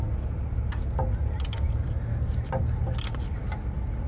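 Ratchet wrench tightening the mounting bolt of a new serpentine belt tensioner: short metallic clicks and clinks about once a second, over a steady low hum.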